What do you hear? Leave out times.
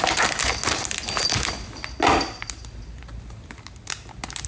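Thin plastic packaging crinkling and tearing in long bursts as a block of soft modelling clay is unwrapped.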